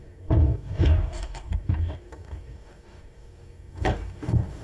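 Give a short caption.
A wire cooling rack and a round wooden serving board handled and set down on a countertop: a series of separate knocks and light clatters.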